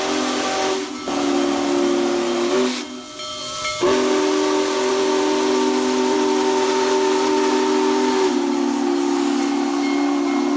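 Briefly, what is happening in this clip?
Union Pacific Big Boy No. 4014 steam locomotive blowing its chime whistle, several notes at once, in long blasts with two short breaks.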